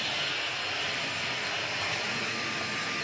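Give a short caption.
A few light clicks.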